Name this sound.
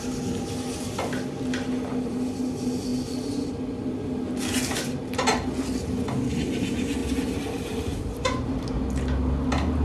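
potter's wheel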